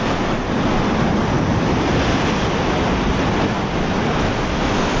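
Sea surf washing in with wind buffeting the microphone: a loud, steady rush.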